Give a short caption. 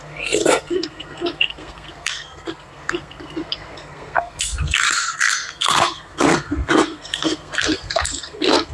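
A person chewing a mouthful of som tam close to a clip-on microphone.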